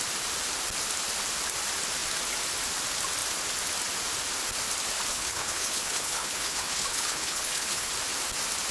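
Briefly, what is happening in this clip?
Steady rain: an even hiss of many drops, heaviest in the high end, with no change in strength.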